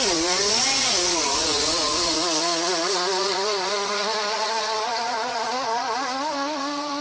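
Narrow speedboat's engine running at full throttle as the boat races off, a loud, steady engine note whose pitch wavers up and down, with a steady hiss over it.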